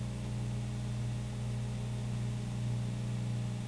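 A steady low hum over an even hiss, unchanging, with no other sound.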